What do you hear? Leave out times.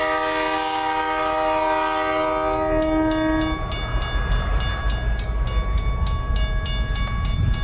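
Diesel freight locomotives (EMD GP38-2 and GP9RM) approaching.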